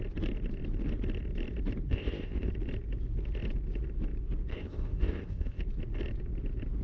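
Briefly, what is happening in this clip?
Wind rumbling on the microphone while travelling over a rough dirt-and-gravel road, with tyres crunching and the ride rattling in many small knocks.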